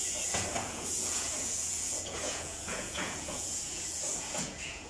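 A steady high-pitched hiss, fading near the end, over a faint low hum, with a few short rustles and knocks.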